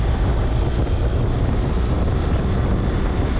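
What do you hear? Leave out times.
Steady wind rush buffeting the microphone on a BMW R1200GS cruising at road speed, with the boxer-twin engine and tyre noise underneath.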